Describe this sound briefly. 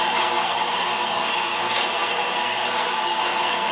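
Force International knee mill running under CNC control, its half-inch end mill cutting metal plate: a steady machine hum made of several held tones over a hiss.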